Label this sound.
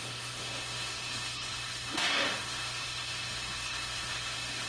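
knock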